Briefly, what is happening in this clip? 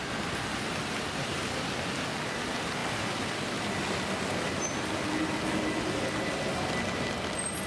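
City street ambience of road traffic in steady rain: an even, unbroken wash of tyre and engine noise mixed with the hiss of rain.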